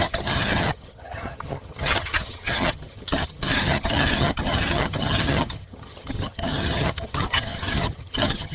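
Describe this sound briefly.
Hand ice auger drilling through ice.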